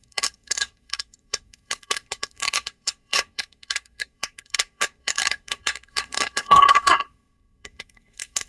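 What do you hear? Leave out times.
Velcro on toy play-food fruit being torn apart as a knife slices the pieces apart or knocks them off a velcro disc: a run of short crackly rips and clicks in separate bursts.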